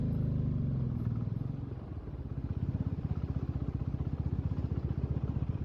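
Motorcycle engine running at low road speed, heard from the rider's seat as a steady pulsing throb; the note eases off briefly about two seconds in, then runs on evenly.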